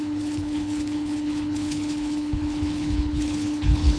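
A steady hum held on one pitch, with a few soft low thumps in the last second and a half.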